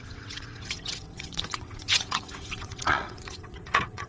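Water splashing and dripping in a scattered run of small, sharp splashes, with a few louder ones about two, three and four seconds in.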